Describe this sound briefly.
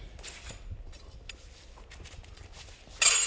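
A Wudang monk spade being swung and spun, its metal blade and hanging metal rings clinking and jangling in quick, irregular bursts.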